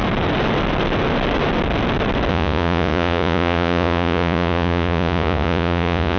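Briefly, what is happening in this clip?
Dirt bike engine running steadily at cruising speed on a paved road, heard from on the bike, with wind rushing over the microphone; loud and unbroken.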